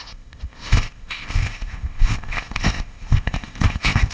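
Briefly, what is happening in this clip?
A GoPro strapped to a walking dog's back jostling as she moves: irregular knocks, clicks and scraping from the camera mount, harness and leash, over a steady low rumble of handling noise.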